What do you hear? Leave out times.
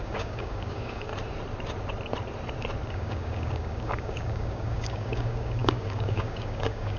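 A person chewing a mouthful of food close to the microphone, mouth closed: soft wet clicks and smacks at irregular intervals.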